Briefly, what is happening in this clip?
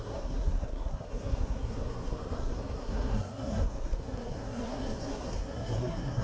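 Motorcycle engine running while riding on the road, under a steady rush of wind on the microphone.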